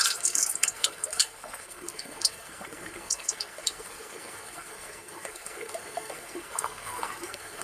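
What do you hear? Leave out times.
Running water of a small forest stream, a steady rush.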